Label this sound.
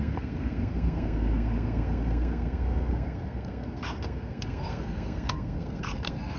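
vehicle engine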